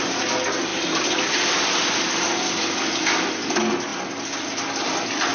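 Water running steadily, being drawn for the bagel dough, over a steady low machine hum.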